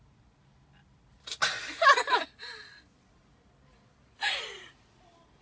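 A person's loud wordless cries: a yelling outburst about a second in that lasts under a second, then a shorter cry falling in pitch about four seconds in.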